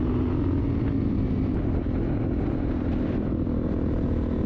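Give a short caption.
Single-cylinder trail motorcycle engine running steadily under way, its pitch rising and falling gently with the throttle, with a few brief knocks.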